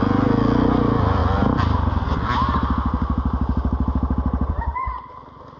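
Dirt bike engine running at low revs with an even pulsing beat, then cut off suddenly about four and a half seconds in.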